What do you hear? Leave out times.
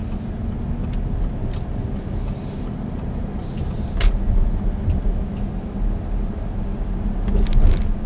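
Cabin sound of an Audi Q7's 3.0 TDI V6 diesel idling at a junction with the turn-signal indicator ticking steadily.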